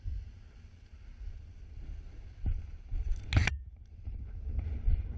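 Wind buffeting the camera microphone as a paraglider launches, a steady low rumble with a few knocks and a sharp rustling burst about three and a half seconds in.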